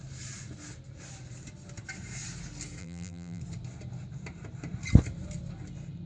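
Silicone pastry brush scrubbing and dabbing oil over a metal springform cake pan: a run of scratchy brushing and small clicks, with one sharp knock against the pan a little over halfway through. The brushing stops near the end.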